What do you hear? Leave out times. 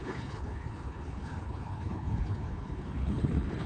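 Semi trucks blasting aftermarket train horns as they pass.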